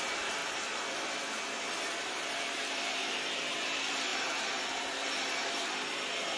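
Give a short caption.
Shark Lift-Away upright vacuum cleaner running steadily on carpet.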